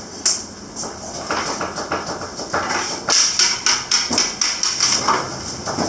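Irregular knocks and clicks of long-handled pizza-oven tools being handled, with a quick run of sharp clicks about three and a half to four and a half seconds in.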